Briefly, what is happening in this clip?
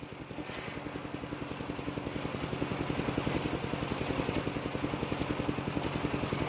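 Engine-driven portable circular sawmill running while planks are ripped on its large circular blade.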